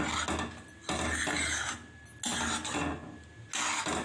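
Metal spoon stirring a thick oats-and-vegetable mixture in a metal kadai, scraping the pan, with a few sharp clinks of the spoon against its side.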